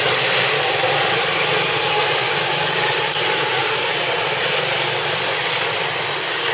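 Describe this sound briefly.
A motor vehicle passing.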